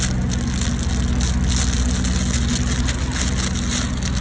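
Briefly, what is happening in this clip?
A steady low hum of a motor running, with light rustling and crunching in dry leaves and grass over it.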